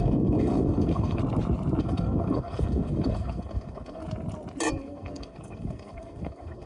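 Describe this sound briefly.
An enamel mug scooping water out of a boiling three-legged pot over a wood fire: irregular knocks and scrapes.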